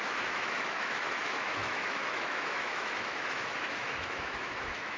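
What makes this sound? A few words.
applause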